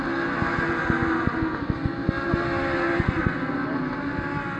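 Race engines running at speed on the circuit, a steady drone that swells a little and then eases as the cars go past. Irregular sharp clicks run through it.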